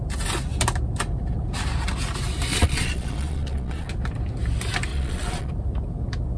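Steady low rumble of a car heard from inside the cabin, with scattered clicks and rustles of a cardboard bakery box being opened and handled.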